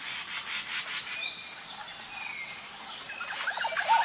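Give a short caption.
Tropical forest ambience: a steady, high, pulsing insect drone under assorted bird chirps and trills.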